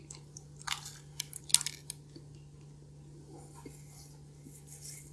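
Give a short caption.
Close-miked chewing of breadcrumb-speckled stuffed-crust pizza: scattered wet mouth clicks and small crunches.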